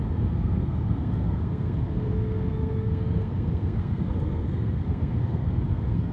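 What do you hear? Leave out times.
Airbus A320 cabin noise heard from a window seat over the wing: a steady rumble of engines and airflow with a faint steady engine whine.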